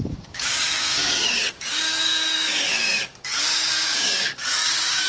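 Cordless drill driving screws into a fiber cement siding plank, in four runs of about a second each, the motor whine dropping in pitch at the end of each run.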